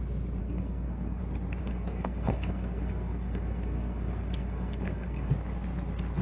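A cat eating from a stainless steel bowl: scattered soft clicks and ticks of chewing and of food against the metal, sharpest about two and five seconds in, over a steady low hum.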